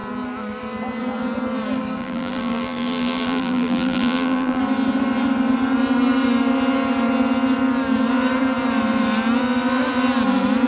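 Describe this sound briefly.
Engines of several radio-controlled racing boats running flat out as they race.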